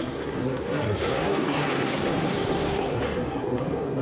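VARIOVAC Rotarius VG tray sealer running with a steady mechanical drone, and a loud hiss from about a second in that lasts about two seconds.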